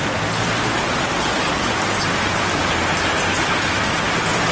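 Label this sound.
rain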